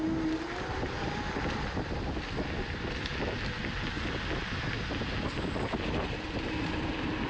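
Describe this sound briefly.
Kaabo Mantis electric scooter pulling away and accelerating.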